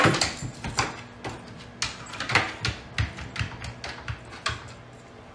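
Irregular knocks and clatter of a hinged wooden flap and cabinet being handled as a dog climbs up into it, over a low steady hum. A food bowl is set down on the board near the end.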